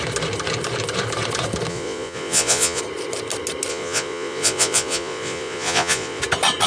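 Small lathe chuck turned by hand while a threading die cuts a thread on a brass part: a rapid rasping clatter for about two seconds, then a dozen or so irregular sharp metallic clicks and taps.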